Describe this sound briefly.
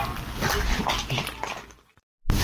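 A glazed door banging shut.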